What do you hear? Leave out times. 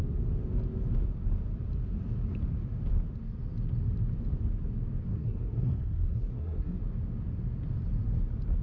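Car engine and road rumble heard from inside the cabin as the car pulls away under acceleration.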